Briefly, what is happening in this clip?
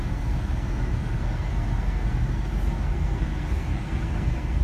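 Car being driven, heard from inside the cabin: steady engine and road noise, a constant low rumble.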